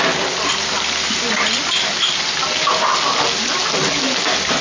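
Battered tempura deep-frying in a pan of hot oil: a steady sizzle and crackle, with a few sharp clicks on top.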